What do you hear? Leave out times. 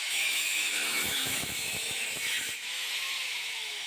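Handheld angle grinder running with its disc against the sheet-metal edge of a van's tailgate, a steady high grinding hiss of metal being ground.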